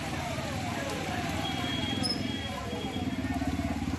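Motorcycle and car engines running close by in slow street traffic on a wet road, with a rapid low pulsing that grows stronger near the end, and people's voices mixed in.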